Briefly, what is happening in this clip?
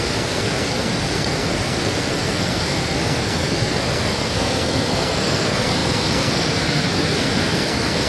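Waterfall cascading over rock: a steady, even rushing of water.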